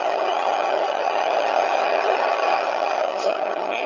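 Television broadcast of an NFL game playing in the room: steady stadium crowd noise, with faint commentators' voices near the end.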